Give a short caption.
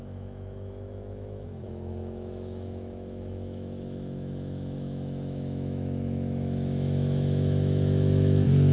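1999 Ducati Monster 900S's air-cooled 900 cc L-twin running at idle through Termignoni silencers, a steady rumble.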